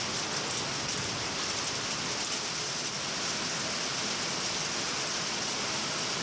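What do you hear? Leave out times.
Heavy rain mixed with hail pelting a corrugated metal roof: a loud, dense, unbroken clatter of countless small impacts.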